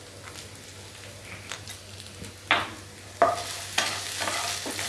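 A wooden spatula stirring elephant foot yam sticks in a frying pan, with a light sizzle of frying in oil. It is faint at first; about three seconds in, the stirring begins with a few knocks and scrapes of the spatula on the pan, and the sizzle grows steadier.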